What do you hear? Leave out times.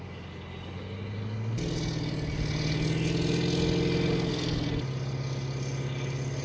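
AAV7 amphibious assault vehicles' diesel engines running as the vehicles swim through the water and come ashore.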